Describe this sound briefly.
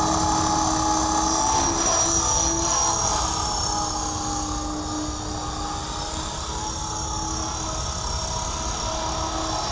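Align T-REX 500 electric RC helicopter in flight: a steady rotor drone with a high motor whine.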